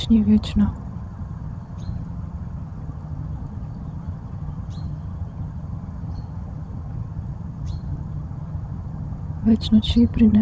tree crown poems, Piramida - opazovalka z drevesa
spoken words, coldness and grayness